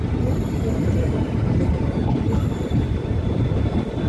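Train wagons rolling past on the rails, a steady rumble with irregular knocks from the wheels over the track joints and a faint high, steady whine from the wheels.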